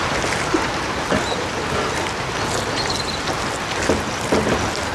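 Steady outdoor background noise with soft sounds of a hand mixing oily red masala paste on a large aluminium platter, and a single sharp click about a second in.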